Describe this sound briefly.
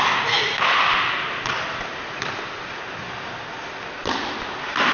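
A ball being struck and hitting a goalkeeper's gloves or body and the floor in a goalkeeping drill, with her landing on a gym mat.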